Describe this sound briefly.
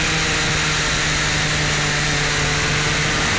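Sport motorcycle engine running at high revs while riding, buried under heavy wind rush on the microphone. The engine note holds fairly steady.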